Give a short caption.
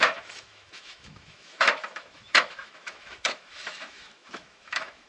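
Irregular sharp knocks and clunks as a heavy peeled log section is carried up an aluminium stepladder and set on a log wall: boots on the ladder rungs and wood bumping on wood.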